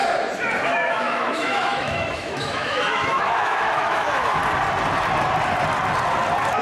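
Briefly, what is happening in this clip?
Basketball being dribbled and bouncing on a court, with players' and spectators' voices and shouts around it, echoing in a gym for most of the clip. The sound changes abruptly a couple of times where clips are cut together.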